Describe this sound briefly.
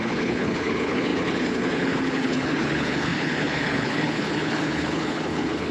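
Diesel farm tractor engine running steadily close by as the tractor drives over a corn silage pile.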